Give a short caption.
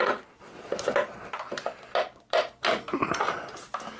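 Drilling machine spindle running as a Helicoil drill bores into an aluminium motorcycle crankcase.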